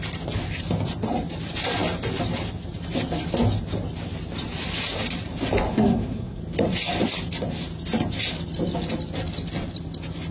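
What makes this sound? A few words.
footsteps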